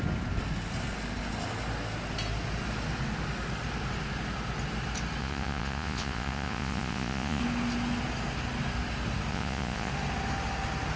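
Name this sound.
excavator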